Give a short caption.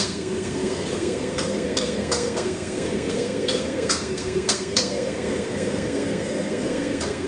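Noodles being stir-fried in a wok: a metal utensil clanks against the wok at irregular intervals over the steady rush of a gas wok burner.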